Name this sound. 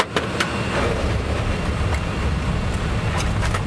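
aircraft cabin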